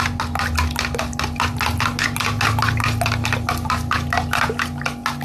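Metal spoon whisking raw eggs in a plastic bowl: rapid clicking taps of the spoon against the bowl, several a second and without a break, over a steady low hum.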